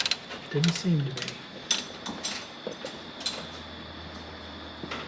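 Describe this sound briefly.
Sharp, irregular metallic knocks and clicks of hand tools working on the steering rack mounting bolts.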